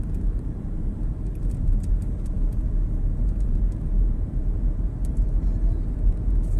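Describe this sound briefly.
Steady low road and engine rumble inside a moving car's cabin.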